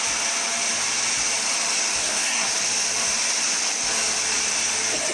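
Electric mixer grinder running at full speed in its small stainless-steel jar, grinding mint, coriander, ginger, garlic and green chillies into a fine paste. It starts suddenly and runs steadily, then is switched off and winds down near the end.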